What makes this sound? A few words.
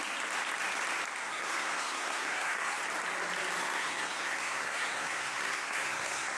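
audience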